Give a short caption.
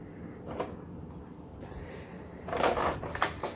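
Clear plastic blister packaging being handled, crinkling and clicking.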